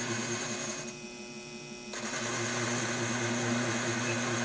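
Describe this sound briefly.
Taig lathe running steadily with a hum, its ball turning tool cutting a 3/8-inch 304 stainless steel ball.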